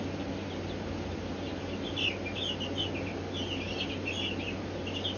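Young Black Marans chicks peeping: a run of short, high chirps that starts about two seconds in, over a steady low hum.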